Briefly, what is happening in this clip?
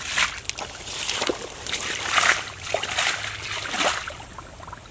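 Someone wading and rummaging in shallow muddy water among leafy water plants: irregular sloshes and splashes of feet and hands in the water.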